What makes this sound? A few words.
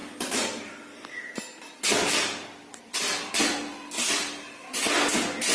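welding arc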